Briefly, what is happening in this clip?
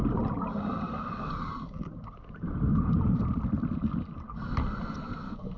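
Scuba diver's breathing through a regulator underwater.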